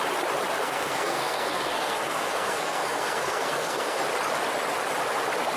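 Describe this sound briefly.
Shallow rocky stream running over stones, a steady rush of water. Birds chirp now and then.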